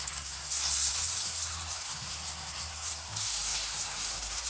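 A masala vada (chana dal fritter) deep-frying in hot oil in a steel kadai: a steady, dense sizzle full of fine crackles, just after the patted vada went into the oil.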